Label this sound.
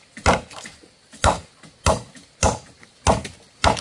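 chopping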